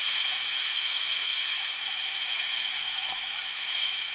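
Steady hiss of water rushing and spraying along the hull of a Buzz sailing dinghy moving at speed.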